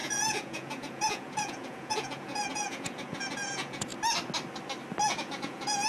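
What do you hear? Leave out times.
Rubber squeaky dog toy squeezed over and over by a labradoodle puppy's chewing. Many short squeaks wobble up and down in pitch.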